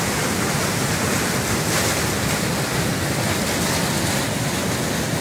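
River waterfall: whitewater crashing over rocks in a loud, steady rush.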